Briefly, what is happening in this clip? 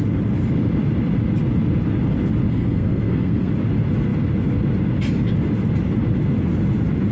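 Steady low roar inside a jet airliner's cabin in flight, with its wing flaps extended: engine and airflow noise.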